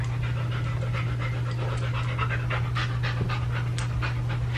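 A large dog panting close by in quick, even breaths, about four a second, over a steady low hum.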